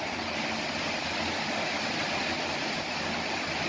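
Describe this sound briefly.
Steady hiss of background noise.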